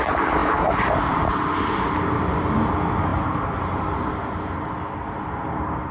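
Outdoor roadside ambience: a low hiss of distant traffic slowly fading, under a thin, steady, high-pitched insect-like tone, with a few faint clicks in the first second and a half.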